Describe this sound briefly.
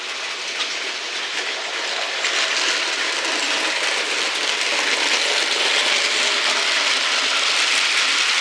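OO gauge model trains running on the layout's track: a steady whirring rattle of locomotive motor, gears and wheels on rail.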